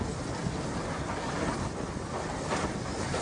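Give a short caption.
Steam locomotive rolling down a gradient, heard from the footplate: a steady rumble of the running gear with the clatter of wheels over rail joints.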